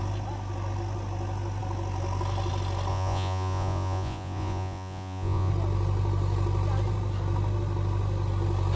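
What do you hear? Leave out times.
A heavy vehicle's engine running steadily at idle.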